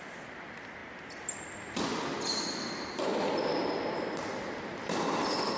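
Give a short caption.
Tennis rally.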